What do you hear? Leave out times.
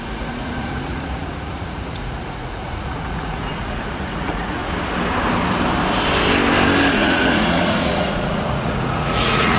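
Jet engines of a Korean Air twin-engine wide-body airliner spooling up to takeoff thrust and rolling down the runway.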